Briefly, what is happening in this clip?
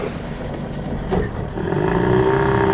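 Mercury outboard motor on an aluminium jon boat running steadily under wind and water hiss.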